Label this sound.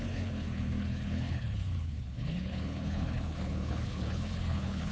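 ATV engine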